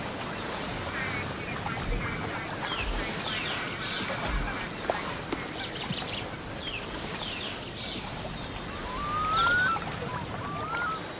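Waterbirds calling: many short, high, falling calls throughout, with a few longer rising calls about eight and a half to ten and a half seconds in, over a steady faint hiss of open-air ambience.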